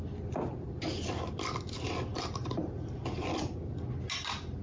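A small glass salt jar being handled over a glass mixing bowl: a string of light clicks and scrapes, glass on glass and on the counter, as a pinch of salt is added to flour and sugar.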